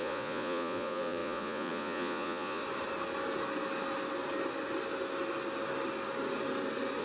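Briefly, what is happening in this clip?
Hoover FloorMate Edge wet hard-floor cleaner running steadily, its suction motor giving a constant whine as it scrubs and vacuums cleaning solution off a tile floor.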